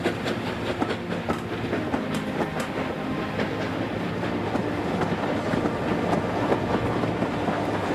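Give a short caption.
Steam train running: a steady, fast rhythm of beats over a steady low hum.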